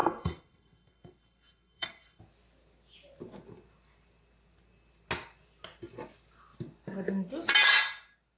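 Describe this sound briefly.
Scattered knocks and clatter of a wooden rolling pin and kitchen utensils on a countertop while a sheet of dough is rolled and handled.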